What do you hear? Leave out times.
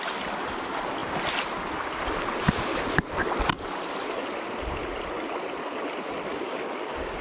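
Shallow creek flowing over rocks: a steady rush of running water.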